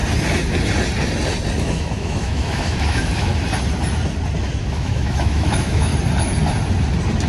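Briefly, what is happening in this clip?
Loaded Herzog ballast hopper cars of a freight train rolling past at close range: a steady rumble of steel wheels on rail, with occasional clicks from the trucks.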